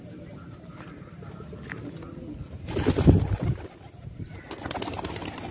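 Fantail pigeons cooing, with a louder burst about three seconds in and a fast run of clicks near the end.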